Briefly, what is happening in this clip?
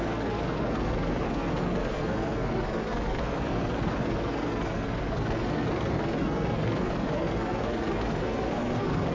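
Helicopter hovering close overhead.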